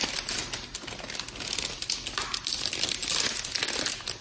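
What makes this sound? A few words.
plastic bag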